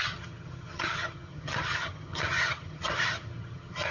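Kitchen knife cutting through eggplant onto a plastic cutting board: about six cuts, roughly one every three-quarters of a second, each a sharp tap of the blade on the board with a short scraping swish.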